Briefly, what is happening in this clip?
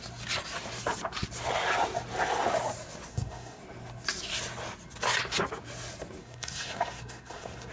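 Medium-weight pages of a glue-bound coloring book being turned by hand: a series of soft paper rustles and swishes, one for each page turned.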